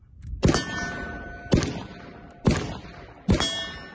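Suppressed .22 LR rifle firing single shots about a second apart, four in all with a fifth right at the end. Each shot is followed by a metallic ring.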